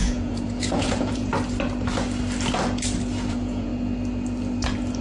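Kitchen tongs and pieces of beef short rib knocking against a ceramic plate on a kitchen scale as the ribs are set down: a few light knocks and clinks, the loudest just after the start.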